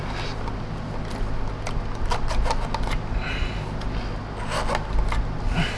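Hard plastic parts of a Lindhaus HF6 vacuum's motor housing being handled and turned as the motor is lined up inside it: rubbing and scraping with a few light plastic clicks and knocks, the clearest about halfway through.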